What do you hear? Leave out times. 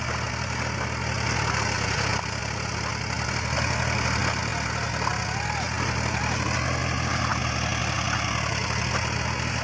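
Fiat 480 tractor's three-cylinder diesel engine running steadily under load, pulling a tillage implement through flooded paddy mud.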